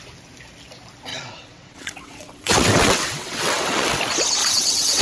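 Wind buffeting the microphone in hurricane conditions: a quieter rushing start, then a sudden loud gust about two and a half seconds in that keeps on.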